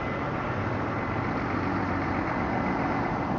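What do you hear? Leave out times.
Jet engines of an Airbus A320 taxiing at idle.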